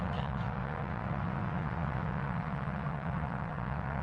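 Graupner Husky 1800S foam RC plane in flight, its electric motor and propeller giving a steady low drone over a hiss of outdoor noise.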